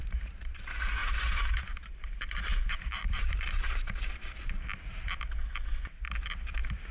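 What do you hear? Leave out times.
Skis hissing and scraping over snow, swelling and fading with the turns, over a low buffeting of wind on the camera's microphone.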